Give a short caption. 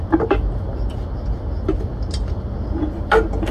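Light metallic clicks and taps of small parts and tools being handled at a motorcycle engine's carburetor mount, with its mounting nuts and washers.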